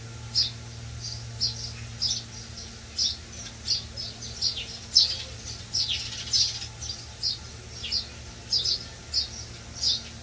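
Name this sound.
bird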